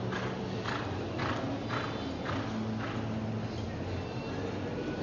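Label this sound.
horse hooves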